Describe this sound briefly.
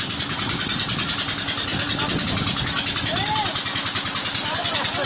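A small engine running steadily with a rapid, even pulse.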